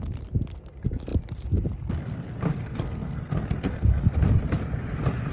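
Wind buffeting a handheld phone's microphone outdoors: an uneven low rumble that comes in gusts.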